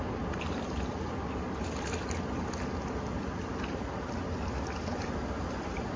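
Steady rush of a shallow river flowing over stones, with a few faint light ticks above it.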